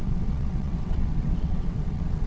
in the airplane - approaching tokio airport
inside an airplane landing, approaching tokio airport - an announcement
international sound scapes and social ambiences
23 July 2010, 13:00